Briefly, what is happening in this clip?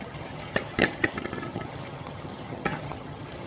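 Fishing nets and plastic net floats being handled on a quay.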